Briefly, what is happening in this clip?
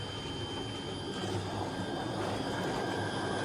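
Liquid-soap homogenizer running: its electric motor hums steadily with a thin high whine over a steady rushing noise as the shafts agitate the liquid in a stainless tank.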